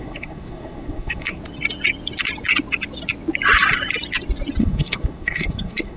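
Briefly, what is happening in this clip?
Gloved hands working a bicycle's hydraulic disc-brake hose and its fitting: faint, irregular small clicks and light taps.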